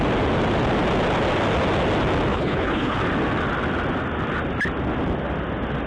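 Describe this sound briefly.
Loud, steady rush of wind and road noise on a microphone mounted on the outside of a 2009 Volkswagen GTI driven hard through an autocross course, with the car's engine running underneath.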